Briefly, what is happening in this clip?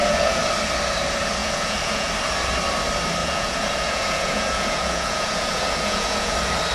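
DB Class 101 electric locomotive heard from the coach behind it while running: the whine of its ABB Micas-S GTO traction inverter over the steady rumble of wheels on rail.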